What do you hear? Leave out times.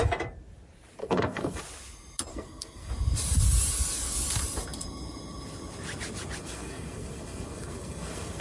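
Eggs frying on a two-burner propane camp stove.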